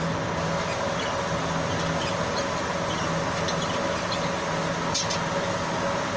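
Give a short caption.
A steady mechanical hum and hiss runs throughout.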